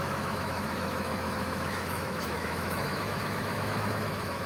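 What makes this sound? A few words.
truck engine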